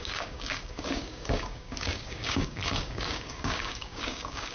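A spatula stirring mayonnaise-dressed shredded chicken in a stainless steel bowl: irregular wet squishing and scraping strokes. The wet sound is a sign that the mix is moist enough.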